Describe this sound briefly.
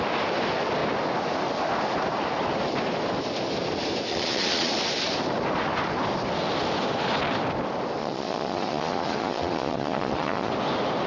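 Heavy wind buffeting the microphone over the rush of seawater along a sailboat's hull as she heels through rough seas.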